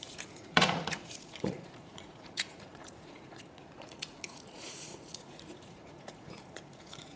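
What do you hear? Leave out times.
Close-up mouth sounds of people chewing and biting crispy deep-fried pork belly (lechon kawali): soft wet chewing with scattered small crunches and clicks.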